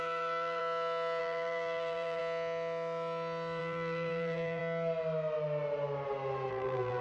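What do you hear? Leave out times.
ACA Allertor 125 warning siren, wired in reverse, sounding a steady alert tone, a chord of several pitches, as its horns rotate, so the level swells and dips a little.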